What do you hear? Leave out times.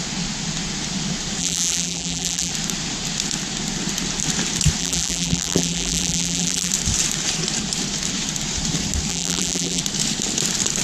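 Small twig kindling fire crackling as it catches, with sharp pops and snaps throughout.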